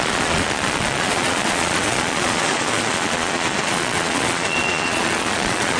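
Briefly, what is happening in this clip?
Water pouring over a low concrete dam's spillway, a steady, even rush.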